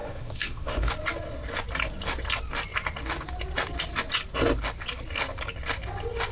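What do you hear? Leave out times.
A hand squelching and mashing water-soaked rice in a steel bowl, with a steady stream of irregular wet clicks and taps of fingers against the metal.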